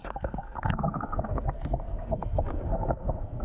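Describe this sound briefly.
A steady high hiss.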